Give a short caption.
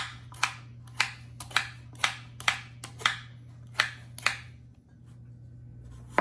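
Chinese cleaver chopping raw carrot and daikon radish on a cutting board, each chop a sharp knock of the blade on the board.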